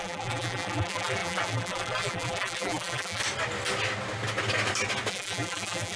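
Knife slitting packing tape on a cardboard carton: a run of faint, irregular scratches and crackles, with the cardboard flaps starting to be pulled open near the end.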